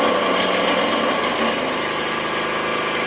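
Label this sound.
airbrush compressor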